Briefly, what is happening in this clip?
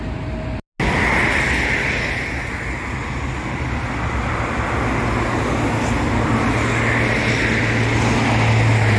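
Steady outdoor city traffic noise.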